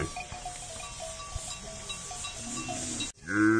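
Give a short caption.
Water buffalo calling.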